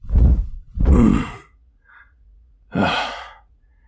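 A man's voice gives a low, tired "mm" with falling pitch, then a long breathy sigh near the end, the exhausted breathing of a wounded creature that has only just made it to safety. A dull thump comes just before, about half a second in.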